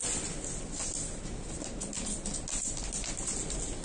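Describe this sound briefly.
Indian ringneck parrot picking at pea pods on newspaper: scattered, irregular small clicks and crackles of beak, pods and paper.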